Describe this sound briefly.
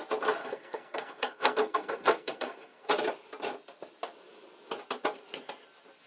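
Irregular plastic clicks, light knocks and rustling as a drive's power cable is handled, routed and pushed into place inside a desktop PC case.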